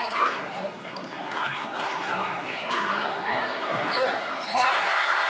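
A basketball dribbling on a gym's hardwood floor among shouting voices from players and spectators, echoing in a large gym. About four and a half seconds in, the crowd noise swells suddenly as a shot goes up.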